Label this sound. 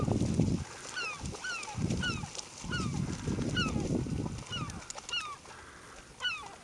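bird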